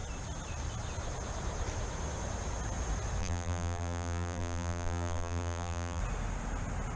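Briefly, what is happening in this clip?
Insects droning steadily on one even high tone.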